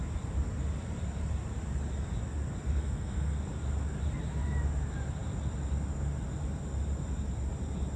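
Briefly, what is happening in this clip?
Outdoor evening ambience: insects buzzing steadily at a high pitch over a low, steady rumble.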